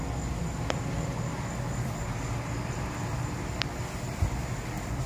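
Steady low rumble inside a parked car, with a thin, steady high-pitched drone over it and a couple of faint clicks.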